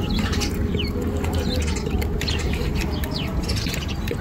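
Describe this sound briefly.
Birds chirping in quick short notes, with an occasional cluck from chickens, over a low steady rumble and a few sharp clicks.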